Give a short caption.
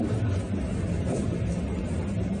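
Sapporo streetcar running along its street track, heard from inside at the front: a steady low rumble of motors and wheels, with a few short knocks of the wheels over the rails.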